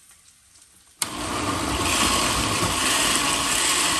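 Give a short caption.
Countertop blender running steadily, puréeing rehydrated guajillo chiles and tomatoes into a thick sauce.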